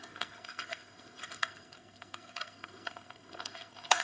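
Light clicking and rattling of a small clear plastic box of fishing hooks being handled, with a sharper click about four seconds in.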